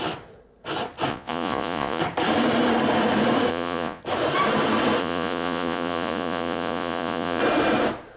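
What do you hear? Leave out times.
Cordless drill boring a hole through a kayak's plastic hull. It runs in several stretches.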